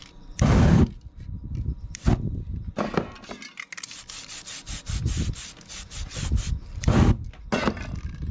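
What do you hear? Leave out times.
Aerosol spray-paint can spraying in bursts.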